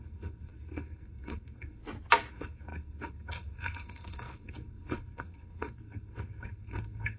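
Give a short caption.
Close-up eating sounds.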